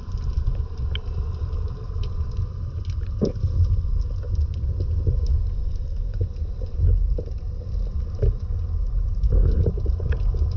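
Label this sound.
rumble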